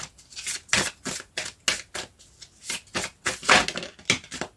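A deck of oracle cards shuffled by hand: a quick run of card slaps and riffles, about four a second, with one louder slap near the end before the shuffling stops.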